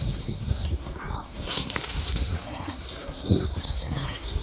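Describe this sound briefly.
Wind buffeting a phone microphone in gusts, over rustling grass and clods of soil and turf being handled.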